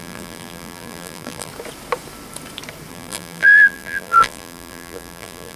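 Two short whistled notes a little over half a second apart, the first longer and slightly higher than the second. Faint scattered clicks sit in a quiet background.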